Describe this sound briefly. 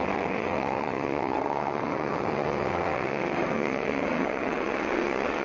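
Walk-behind gasoline push mower running steadily while cutting grass, its small single-cylinder engine holding a constant note under load.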